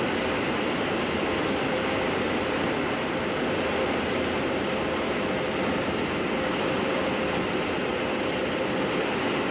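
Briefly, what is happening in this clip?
Automatic car wash air dryer blowers running, a loud steady rush of air with a constant hum.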